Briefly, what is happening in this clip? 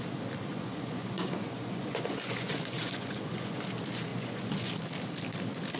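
Tissue paper rustling and crinkling faintly as fingers smooth it down over a glue-coated wooden cut-out, with scattered light ticks.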